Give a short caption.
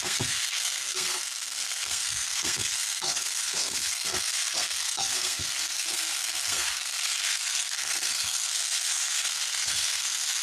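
Fried rice sizzling in oil in a metal pan while a metal spatula stirs and turns it. The spatula scrapes and knocks against the pan at irregular intervals over a steady frying hiss.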